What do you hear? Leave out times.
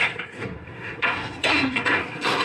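Ceramic tile pieces clinking and scraping against each other as they are handled, in about four short bouts with a bright ringing edge.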